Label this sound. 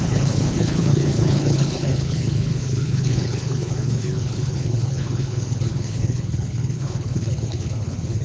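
rumble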